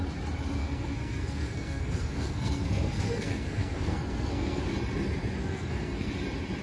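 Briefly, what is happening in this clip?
Freight train of covered hopper cars rolling past close by: a steady, loud rumble of steel wheels on rail, with a few sharp clanks now and then.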